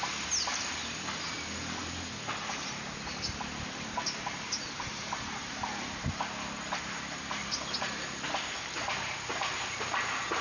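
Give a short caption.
Outdoor ambience carried by a steady, high-pitched insect drone.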